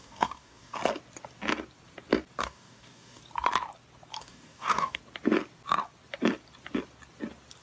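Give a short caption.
Close-up chewing and biting of chalk.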